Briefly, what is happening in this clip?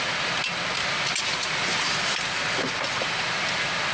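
Steady road and engine noise of a Honda Vezel as it is driven, heard from inside the cabin.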